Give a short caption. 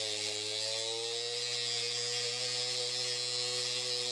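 Dremel rotary tool with a small grinding bit cutting through a fiberglass cowling.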